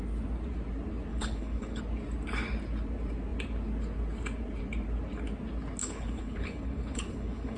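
A person chewing a crispy spicy chicken nugget close to the microphone, with scattered small wet mouth clicks, over a faint steady low hum.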